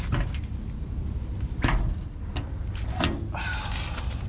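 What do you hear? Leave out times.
A diesel engine running with a steady low rumble, under a series of sharp knocks and clatters.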